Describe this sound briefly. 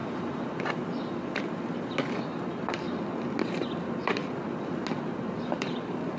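Hockey stick blade tapping a ball from side to side on asphalt while stickhandling.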